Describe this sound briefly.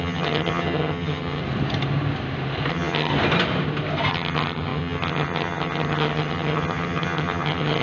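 Komatsu PC300 hydraulic excavator's diesel engine running steadily as the machine pushes its bucket against a cut stone block, with a rough noisy layer over the engine hum and a few brief high squeals.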